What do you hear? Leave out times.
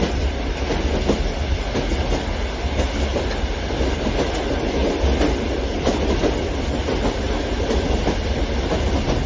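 Electric model passenger train running on sectional track: the wheels clatter over the rail joints in irregular clicks over a steady low rumble.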